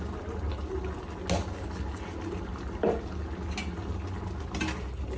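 Chole curry simmering and bubbling in a clay pot over a gas flame, with two sharp knocks about a second and a half apart, then a spoon starting to stir and scrape in the pot near the end.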